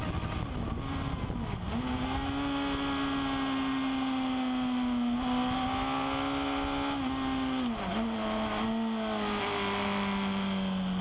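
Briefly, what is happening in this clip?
Suzuki GSX-R 1000 K8's inline-four engine running hard at high revs. Its pitch sinks into the corners, climbs steadily as the throttle opens, and drops sharply a few times.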